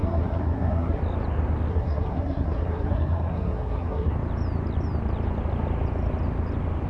berlin, tempelhofer feld: rollweg nahe a - the city, the country & me: taxiway close to freeway a 100
taxiway close to suburban railway and freeway a 100, police helicopter monitoring the area, sound of the freeway, suburban train passes by
the city, the country & me: may 8, 2010